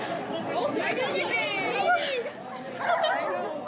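Excited chatter from a small group, voices overlapping, with laughter and a high, wavering voice about one and a half seconds in.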